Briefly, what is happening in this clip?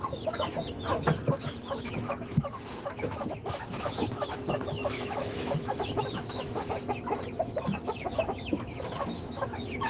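Chickens clucking steadily in the background.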